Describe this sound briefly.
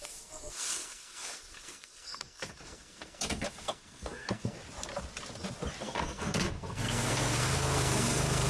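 A few knocks and clicks.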